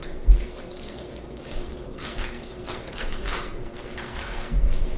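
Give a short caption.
Panini Prizm trading card packs and cards being handled: irregular crinkling and rustling of pack wrappers and cards, with a few soft low thumps.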